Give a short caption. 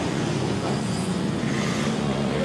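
Continuous street traffic noise, with cars and motorbikes running past.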